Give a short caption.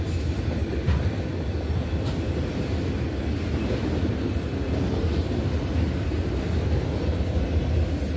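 Autorack freight cars rolling past: a steady rumble of steel wheels on rail, with a faint high wheel squeal at times and a few sharp knocks as the cars go by.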